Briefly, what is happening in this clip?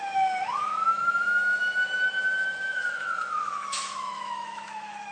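Fire engine siren wailing, each cycle rising quickly, holding.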